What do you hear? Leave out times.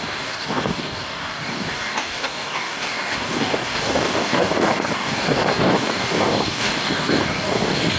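NZR Ja-class 4-8-2 steam locomotive approaching and passing close by with its train of carriages.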